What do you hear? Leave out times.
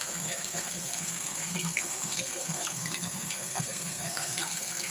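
Water rushing and splashing steadily, with many small crackling splashes. A steady high-pitched hiss runs over it.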